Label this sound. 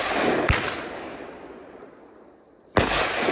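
firework cake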